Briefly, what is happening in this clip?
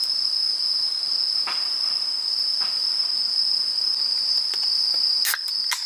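A chorus of crickets chirring, a continuous high trill that holds steady throughout.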